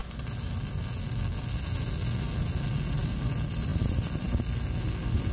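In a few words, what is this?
welding arc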